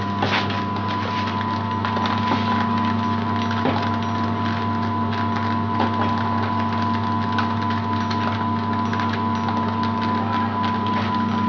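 Small kaju biscuit-making machine running: a steady motor hum and whine from its conveyor drive, with scattered light clicks and knocks, the sharpest about three and a half seconds in.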